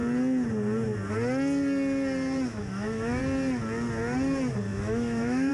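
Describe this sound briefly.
Snowmobile engine running under way through deep snow.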